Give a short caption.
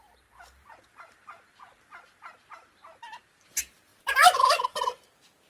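Turkey calling.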